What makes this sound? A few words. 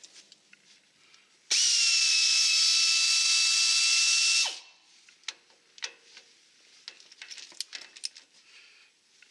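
air ratchet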